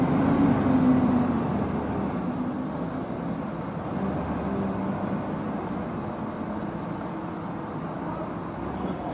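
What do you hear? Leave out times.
Heavy multi-axle truck's diesel engine running as it pulls a loaded semi-trailer slowly forward.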